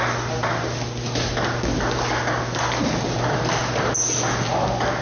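Table tennis balls clicking off bats and tables in quick, uneven knocks from rallies at several tables, over a steady low hum. A brief high squeak comes about four seconds in.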